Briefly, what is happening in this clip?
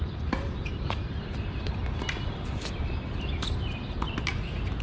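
Tennis balls being struck by rackets and bouncing on the court.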